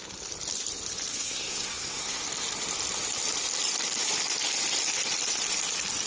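Cream beaten with egg poured into a hot kazan of fried potatoes and pork, hissing and sizzling as it hits the pan. The sizzle grows louder over the second half.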